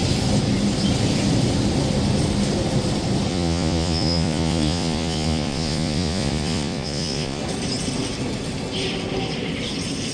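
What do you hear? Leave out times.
A Vancouver SkyTrain train pulling away from a station platform: a steady rumble of the train running on the rails that slowly fades as it moves off.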